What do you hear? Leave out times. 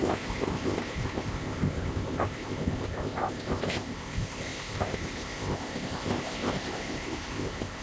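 Sea surf washing onto the beach, with wind buffeting the microphone, as a steady, churning noise.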